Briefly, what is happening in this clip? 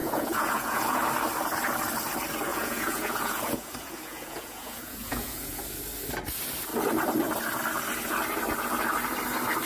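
CNC plasma torch cutting steel plate: a steady, loud hiss from the arc and air.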